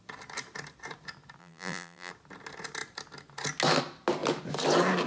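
Small metallic clicks and rattles from a helping-hands stand's detached alligator-clip arm being handled, then a sharp clack about four seconds in as it is set down on the desk, followed by about a second of scraping.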